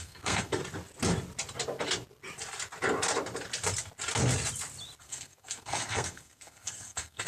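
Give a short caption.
Tools and gear being unloaded from a pickup truck bed and carried in: scattered knocks and clicks.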